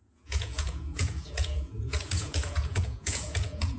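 Computer keyboard typing: a quick run of keystrokes starting about half a second in, as a folder name is typed.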